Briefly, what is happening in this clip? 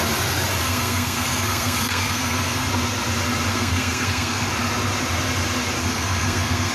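Shimeji mushrooms being stir-fried in a pan with a spatula over a steady low hum.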